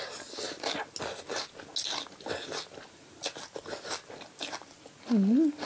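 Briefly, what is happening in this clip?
Close-miked eating sounds: chewing a mouthful of rice noodles, fresh herbs and chicken feet, with many short crisp crunches and wet mouth clicks.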